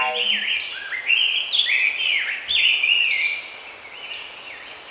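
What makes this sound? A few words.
bird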